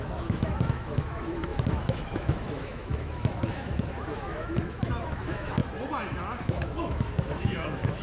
Serridslevvej, København, Danmark - sound of playing basketball.
Sound of playing basketball. Intens bumping of ball like big raindrops. recorded with Zoom h6. Øivind Weingaarde.
Region Hovedstaden, Danmark, 14 July 2022